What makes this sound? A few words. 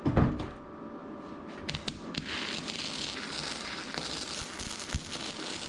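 welder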